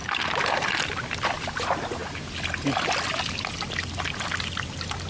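Water splashing and pouring through a wicker basket of mud snails as it is dipped and rinsed in shallow floodwater, then draining out of the basket as it is lifted. The splashing is heaviest in the first second.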